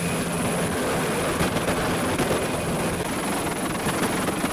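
Large helicopter flying close by: rotor and turbine engines running loud and steady, with a thin high whine held throughout. It cuts off abruptly just before the end.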